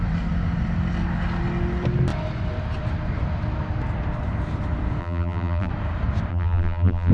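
Steady low rumble of distant engine noise with faint steady hums, swelling briefly louder near the end.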